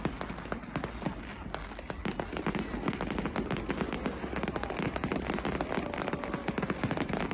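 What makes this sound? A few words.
fireworks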